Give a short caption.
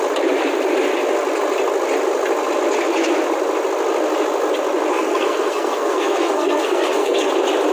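JCB backhoe loader's diesel engine running steadily as it digs earth and loads it into a tractor trolley.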